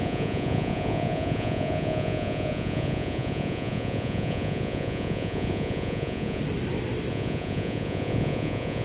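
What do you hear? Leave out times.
Heard from inside the car, a Bangkok MRT Yellow Line monorail train running with a steady rumble. A single motor whine falls gently in pitch as the train slows into a station.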